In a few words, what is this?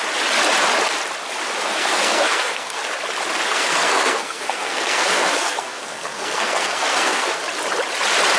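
surf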